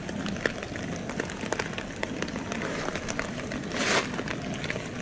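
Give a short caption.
Footsteps crunching and rustling through dry fallen leaves: a steady run of small irregular crackles.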